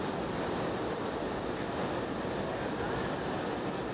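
Steady cabin noise of a Boeing 717-200 in flight: an even rush of air past the fuselage with the low hum of its rear-mounted engines underneath, unchanging throughout.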